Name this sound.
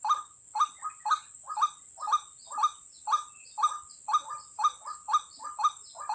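waterhen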